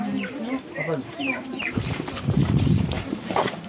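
A chicken clucking several short times over low murmuring voices, with the voices growing louder in the second half.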